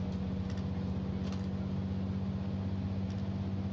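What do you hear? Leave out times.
New Flyer XD60 articulated diesel bus heard from inside the cabin while driving: a steady engine and drivetrain drone with road noise.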